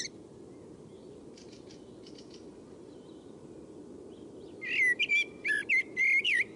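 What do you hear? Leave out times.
Male common blackbird singing.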